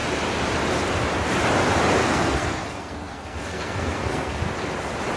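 Surf breaking and washing up a sandy beach, one wave swelling loudest about two seconds in, with wind rumbling on the microphone.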